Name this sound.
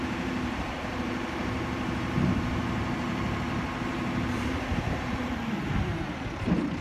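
garbage truck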